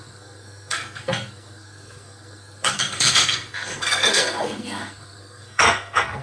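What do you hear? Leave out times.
Crockery clinking and clattering as plates are taken out of a wall cupboard and set on the counter: a few light knocks, a busier run of clinks.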